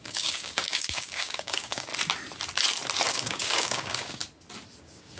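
Foil wrapper of a Pokémon Scarlet & Violet—151 booster pack crinkling as it is handled and opened: dense crackling for about four and a half seconds, then quieter near the end.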